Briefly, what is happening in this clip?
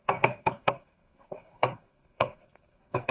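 Writing on a lecture board.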